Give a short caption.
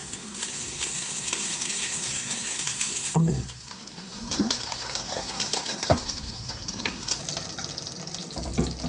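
Sesame oil sizzling in a frying pan around ginger, scallion and dried spices: a steady hiss with frequent sharp crackles and pops.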